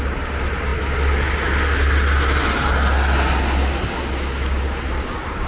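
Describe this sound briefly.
Street traffic on a city road.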